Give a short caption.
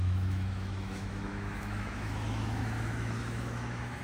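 A road vehicle's engine running with a low steady drone that slowly fades away.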